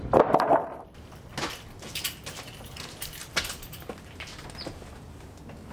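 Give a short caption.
Knocks and jangling keys as a man rises from a crouch, over a low background rumble.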